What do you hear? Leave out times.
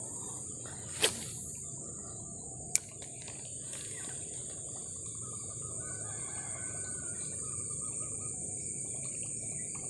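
Steady high-pitched drone of insects in riverside vegetation, with birds chirping faintly and a few sharp clicks scattered through.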